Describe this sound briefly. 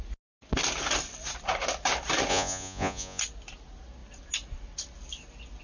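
Scattered small clicks and crackling rustles of close handling.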